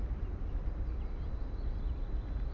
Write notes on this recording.
walking the food path along the station rails and onto the bridge across street, river and canal; just two trains pulling out of the station while I pass... Easter Sunday under pandemic